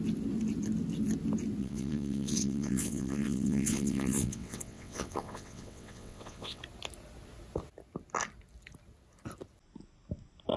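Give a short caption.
Cat crunching and chewing a whole dried sprat, with many sharp crunches as the fish breaks up between her teeth.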